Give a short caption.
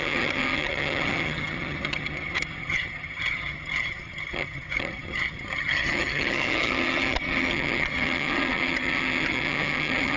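Racing quad (ATV) engine heard on board, revving up and dropping back again and again as the rider accelerates, shifts and backs off for corners.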